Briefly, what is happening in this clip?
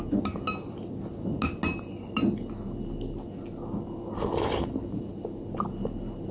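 Close-up eating: spoonfuls of cornflakes in milk taken into the mouth and chewed, with a metal spoon clinking against a glass bowl several times.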